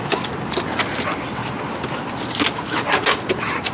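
Two dogs play-fighting, the metal tags on one dog's collar jingling irregularly amid quick scuffling clicks, busiest a little past the middle.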